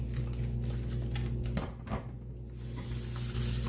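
Crinkling of a plastic bag of salt being handled, a quick run of small clicks, then a hiss from about three seconds in as salt starts pouring into a dry wok. A steady low hum runs underneath.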